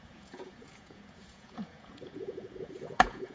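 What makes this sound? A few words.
digging tool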